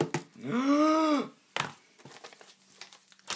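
Cardboard mailer packaging being handled and opened: scattered sharp clicks and knocks. About half a second in there is a brief, louder pitched sound that rises and then falls.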